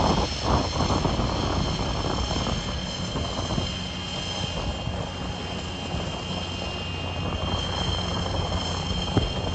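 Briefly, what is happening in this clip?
Embraer ERJ-145 regional jet's rear-mounted turbofan engines whining at taxi power.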